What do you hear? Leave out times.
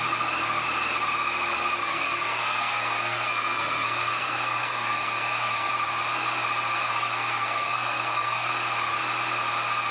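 Yamaha Tracer 900 GT's 847 cc inline-three engine idling steadily, with no revving.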